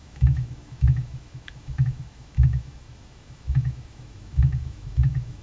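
Computer mouse clicking, about eight separate clicks at an uneven pace, each a faint tick with a dull low knock.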